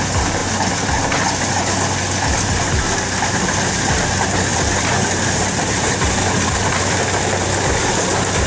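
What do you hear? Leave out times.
Rice combine harvester running steadily as it cuts through the rice.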